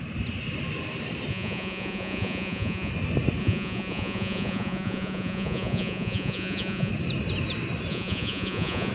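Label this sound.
rumble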